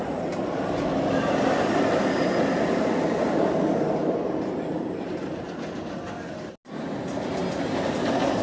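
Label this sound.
roller coaster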